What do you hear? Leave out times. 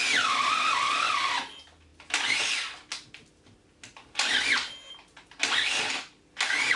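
Festool TI 15 cordless drill running in repeated trigger bursts.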